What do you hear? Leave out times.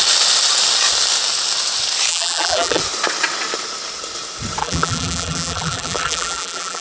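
Food frying in a stainless steel pan on a portable gas stove: a steady sizzle that starts suddenly as the food goes into the hot pan.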